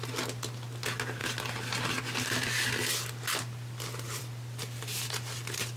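Paper banknotes rustling and crinkling as they are pulled from a clear plastic cash envelope in a binder and fanned through by hand, in short, irregular crackles.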